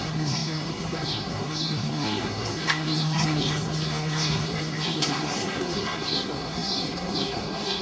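Dogs play-fighting, one giving short high-pitched whimpers about twice a second, over a steady low hum.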